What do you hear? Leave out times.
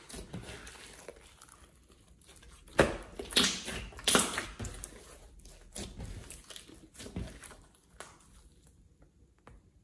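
Soft slime being squeezed and pressed by hand, giving wet squishing with quick crackling pops of trapped air. It comes in several bursts separated by short pauses.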